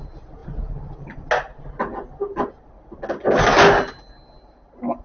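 Ozito battery-powered nailer-stapler firing into a split door's edge to re-staple it: one loud shot about three and a half seconds in, with lighter clicks and knocks of the tool being handled and repositioned before it.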